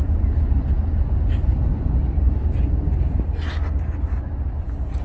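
Outdoor background: a steady low rumble with a few brief faint scratchy sounds a little past the middle.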